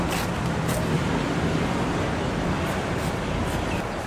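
Steady street background noise with a low hum, like passing traffic, broken by a few light clicks.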